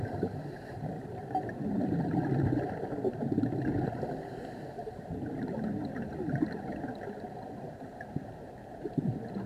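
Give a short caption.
Underwater scuba bubble sound.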